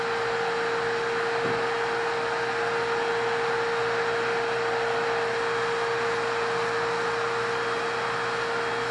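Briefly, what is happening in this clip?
Steady machine hum: one constant mid-pitched tone over an even hiss, unchanging throughout.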